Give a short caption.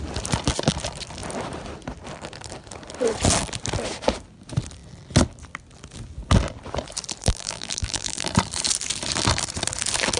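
Wrapping being torn and crinkled off a DVD case.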